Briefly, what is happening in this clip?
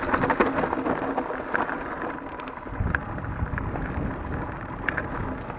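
Ride noise of a 2017 Santa Cruz Hightower mountain bike on rocky dirt singletrack: tyres crunching over gravel and stones, with the bike rattling over the bumps.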